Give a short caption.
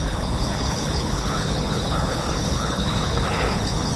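Insects chirping.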